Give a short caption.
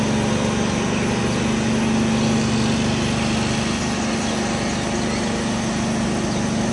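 Quadcopter drone's motors and propellers humming steadily in flight.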